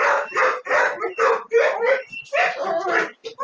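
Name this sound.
dog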